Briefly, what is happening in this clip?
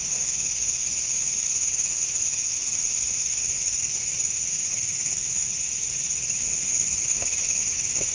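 Dense, steady, shrill chorus of night insects.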